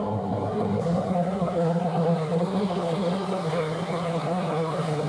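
A full grid of two-stroke 125 cc underbone race motorcycles revving together at the start line, a dense, wavering buzz of many engines, then pulling away from the line partway through.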